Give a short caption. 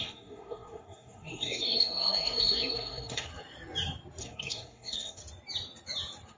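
Small bird chirping in short, repeated calls while it flutters and pecks at a car's side window, with sharp taps on the glass.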